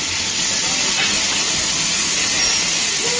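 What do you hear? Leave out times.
Steam locomotive letting off steam: a loud, steady hiss that does not change.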